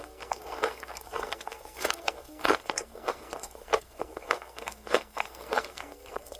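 Crispy fried chicken being crunched and chewed close to the microphone: an irregular run of sharp crunches from the battered crust, several a second.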